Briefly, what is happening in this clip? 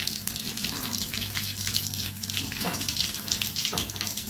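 Chopsticks clicking and clinking against small porcelain bowls and plates while people eat, scattered light taps over a steady low hum and hiss.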